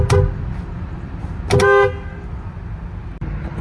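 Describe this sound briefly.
Car horns of several Japanese cars, among them Honda and Toyota, honked one car after another.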